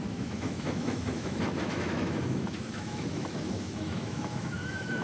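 J94 austerity saddle-tank steam locomotive blowing off a heavy hiss of steam at low level, with irregular knocks and chuffs, as its heavy coal train stalls on greasy, muddy rails. A steady high tone comes in near the end.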